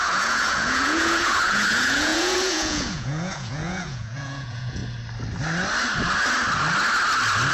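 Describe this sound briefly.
Motorcycle-engined go-kart engines revving hard, the pitch rising and falling again and again, with tyres squealing as the karts slide and spin.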